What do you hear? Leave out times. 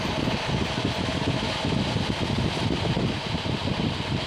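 Steady rumble of a passenger train in motion, heard from aboard a coach hauled by an Alco RSD-39 diesel-electric locomotive.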